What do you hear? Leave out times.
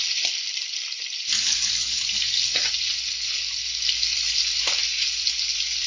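Beef short ribs searing in oil in a stainless steel skillet: a steady sizzle, with scattered small clicks and taps as metal tongs turn the pieces.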